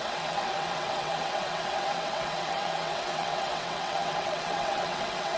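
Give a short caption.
Dell PowerEdge R730 rack server's cooling fans spinning up at power-on.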